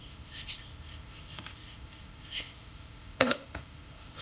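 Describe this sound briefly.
Wooden rolling pin working dough on a tiled counter: soft scraping ticks and a few sharp knocks of the pin on the tile.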